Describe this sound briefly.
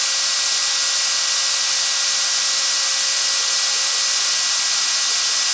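Homemade CNC router's spindle running at high speed, its engraving bit milling traces into a copper-clad circuit board: a steady, high-pitched whine with a hiss.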